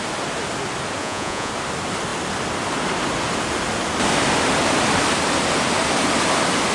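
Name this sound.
ocean surf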